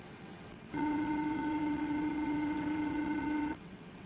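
Cockpit call buzzer sounding one steady, even tone for nearly three seconds, starting about a second in and cutting off sharply: the signal of an interphone call from the cabin crew. A steady aircraft cabin hum runs underneath.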